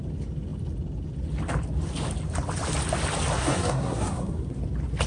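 Seaside wind on the microphone over a steady low rumble, with a hiss of wash swelling up for a couple of seconds mid-way. The sound drops out to silence for an instant just after the start.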